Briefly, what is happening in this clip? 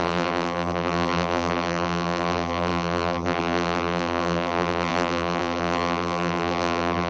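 Motorboat engine running at speed, with water rushing and churning past the hull in a steady noise.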